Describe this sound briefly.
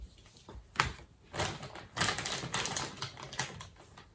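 Clear plastic packaging bag crinkling and rustling as it is handled, with scattered sharp clicks and taps.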